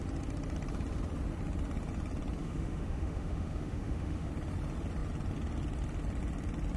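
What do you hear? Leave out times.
Surf washing onto the beach.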